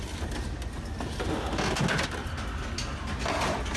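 Plastic VCR case being handled and shifted on a store shelf, with one sharp knock about halfway through and a softer scrape near the end, over a steady low hum.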